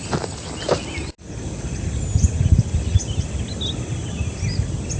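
A steady, high-pitched insect chorus with faint bird chirps over it and a few soft footfalls. The sound cuts out for an instant about a second in.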